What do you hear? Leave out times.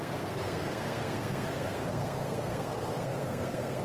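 Steady rushing of flowing water, like a mountain stream or cascade, an even unbroken rush.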